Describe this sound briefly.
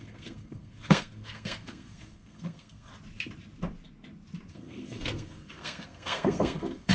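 Scattered clicks, clanks and knocks of hand tools and metal parts being handled while working on an air-conditioning coil's line connections.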